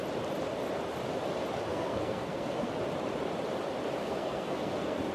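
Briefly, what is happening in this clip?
River water rushing steadily, an even unbroken wash of flowing current.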